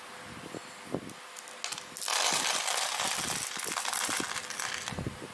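Small black granules of model coal poured from a small bowl into the coal bunker of a miniature steam locomotive's tender: a few light clicks, then a dense rattle of the granules landing for about three seconds.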